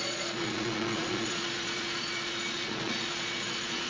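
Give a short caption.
Woodworking bandsaw running with a steady hum, its blade cutting along a pencilled curve through a long elm board.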